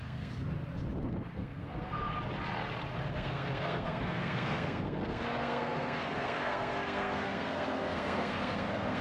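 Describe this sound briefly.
Engines of several stock-class pickup trucks racing on an oval track, running hard under load as they pass, several engines sounding at once.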